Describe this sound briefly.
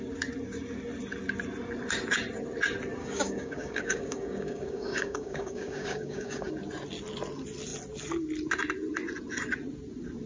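Small clicks and taps of an HK P30 pistol's frame and parts being handled with gloved hands.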